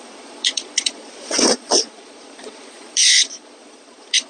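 Sharp mechanical clicks and knocks: a quick run of ticks, two heavier knocks, then a short, loud ratcheting rasp about three seconds in and a final click near the end.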